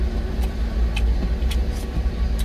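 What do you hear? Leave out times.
Eating sounds: scattered small clicks of chewing and a plastic spoon in a plastic food tub, over a steady low hum.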